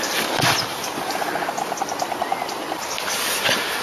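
A rugby ball is kicked with one sharp thud about half a second in. A faint run of quick, evenly spaced chirps follows, then another short knock near the end.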